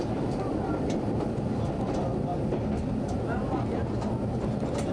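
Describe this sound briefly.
CP 9500-series narrow-gauge diesel railcar running along the line, heard from the front cab: a steady, loud running noise from the engine and the wheels on the rails.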